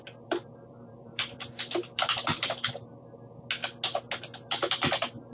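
Typing on a computer keyboard: three quick runs of key clicks separated by short pauses.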